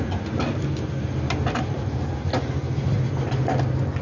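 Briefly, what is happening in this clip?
Handling noise: scattered light clicks and knocks of small objects being moved about.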